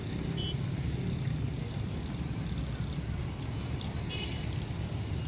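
Steady low engine rumble, even and unbroken.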